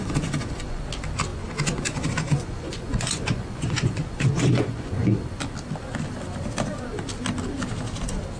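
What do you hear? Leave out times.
Small clicks and knocks of hand work on a hexapod robot's metal frame: a screwdriver taking out small screws and the body being handled and turned over.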